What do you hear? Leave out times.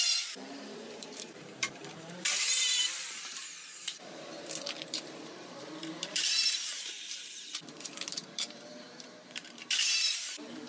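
Handheld cutter machine with a diamond blade cutting WPC panel strips.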